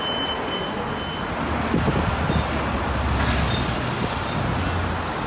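Road traffic on a busy city street: vehicles passing close by, with a low engine rumble that swells about two seconds in and holds for a few seconds.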